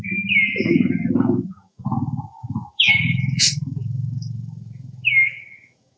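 A low, buzzy, drawn-out voice in three long stretches, with three short high chirps over it.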